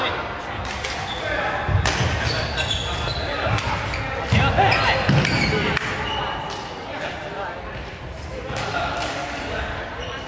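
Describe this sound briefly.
Badminton rallies in a large echoing hall: repeated sharp racket strikes on shuttlecocks and shoes squeaking on the wooden court floor, over indistinct voices from around the hall.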